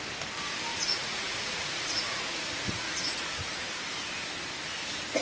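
Outdoor ambience: a steady hiss with a bird chirping in short falling notes about once a second.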